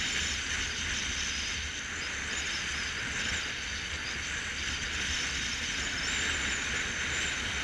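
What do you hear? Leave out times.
Motorcycle riding along a paved road: steady wind rush and road noise on the camera microphone, with a low rumble beneath.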